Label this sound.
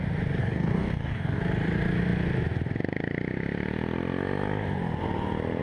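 motorcycle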